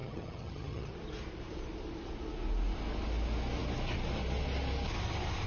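Street traffic: a motor vehicle's engine running as a low rumble that grows louder about two and a half seconds in and stays up.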